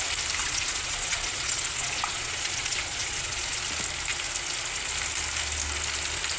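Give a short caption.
Ground pork and onion frying in a nonstick pan, a steady sizzle with small crackles.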